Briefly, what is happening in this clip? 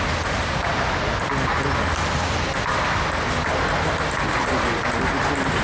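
Table tennis rally.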